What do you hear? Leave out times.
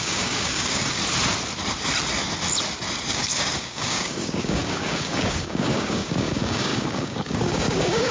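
Plastic bag crinkling and rustling, with dry grass crunching underfoot, as a pair of shoes is wrapped in the bag. The sound comes in irregular short bursts and clicks.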